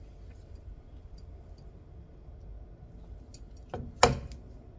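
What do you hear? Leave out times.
A wooden spatula knocking and scraping against a stainless steel pan and plate while thick chocolate fudge mixture is stirred, scraped out and spread.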